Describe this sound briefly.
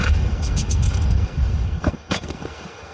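Light clicks and taps from handling a clog, a brush and a new sole on a workbench, over a low rumble.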